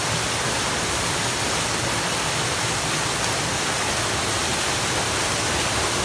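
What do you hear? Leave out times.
Twin waterfalls pouring into a plunge pool.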